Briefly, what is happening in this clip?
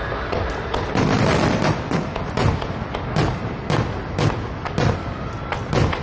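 Fireworks display.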